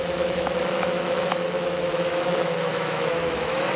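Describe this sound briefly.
Small camera drone's motors and propellers running with a steady whine that wavers slightly in pitch, heard from the aircraft's own camera, under a rushing hiss that swells and fades several times.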